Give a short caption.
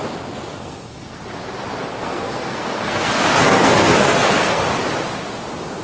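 Ocean surf breaking against a rocky shore, a steady rush that swells and fades in slow surges.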